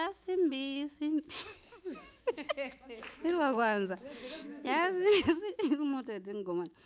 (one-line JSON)
{"title": "Tusimpe Pastoral Centre, Binga, Zimbabwe - Regina's lullaby for a girl...", "date": "2016-07-06 11:30:00", "description": "...during the second day of our workshop, we talked at length about the culture among the Batonga and how it is passed on traditionally especially among women and children… Regina, community based facilitator for Kariyangwe sung a beautiful lullaby for us as an example… we encourage her to sing again and record herself...", "latitude": "-17.63", "longitude": "27.33", "altitude": "605", "timezone": "GMT+1"}